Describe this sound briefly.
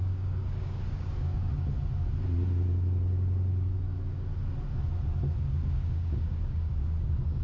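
Corvette C6's supercharged LS3 V8 running at low speed, heard inside the cabin as a steady low drone whose pitch shifts a few times with the throttle. Over it comes a hiss of rain and wet road that rises and falls.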